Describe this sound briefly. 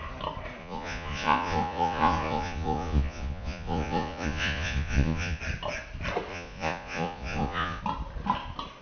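Piglet squealing over and over as it is caught and held, a loud distress protest at being handled.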